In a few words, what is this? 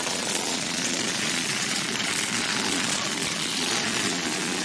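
kart engines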